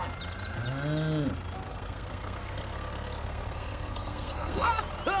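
A cow moos twice, first in a low arching call, then in a higher call that rises sharply and falls away, over a steady low engine hum.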